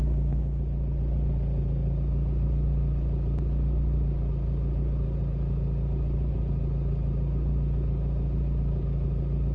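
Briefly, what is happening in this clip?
Subaru WRX turbocharged flat-four idling steadily through a catless 3-inch turbo-back exhaust with a Killer B header.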